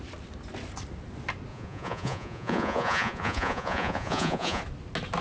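Handling noise: after a quiet start, a run of short clicks, knocks and rustles begins about two and a half seconds in, as things are moved and handled.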